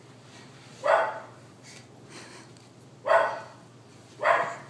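A dog barking three times, single short barks spaced a second or two apart.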